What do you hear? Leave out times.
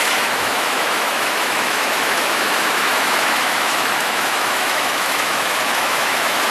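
Monsoon rain falling steadily on a corrugated metal sheet roof, a dense, even patter.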